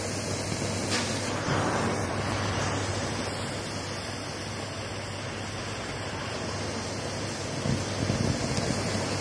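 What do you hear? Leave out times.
Oxy-fuel cutting torch hissing steadily as its flame and oxygen jet cut through steel plate.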